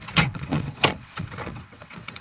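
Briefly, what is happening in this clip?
Irregular plastic clicks and knocks as an aftermarket Android head unit is handled and pushed into a Ford Mondeo mk4's dashboard, over a low rustling.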